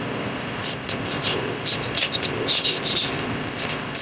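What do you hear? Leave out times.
Paper and plastic packaging being handled and opened.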